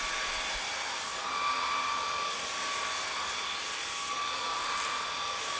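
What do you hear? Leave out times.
Xiaomi G11 cordless stick vacuum's motor running with a steady whine.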